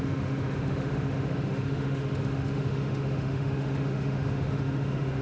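Caterpillar G3408TA turbocharged V8 natural-gas engine of a 300 kW generator set running steadily at its governed 1800 rpm, with no electrical load on the generator.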